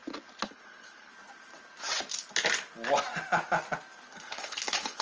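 Clear plastic shrink wrap being cut and peeled off a sealed trading-card hobby box, crinkling in short bursts, after a single sharp click about half a second in.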